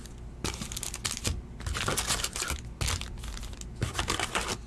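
Foil wrappers of basketball trading-card packs crinkling and rustling as they are handled, with scattered small clicks and taps.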